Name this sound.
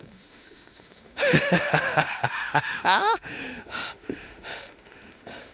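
fishing reel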